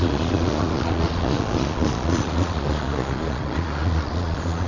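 Freight train of coal hopper cars rolling past, a steady low rumble of wheels on rail.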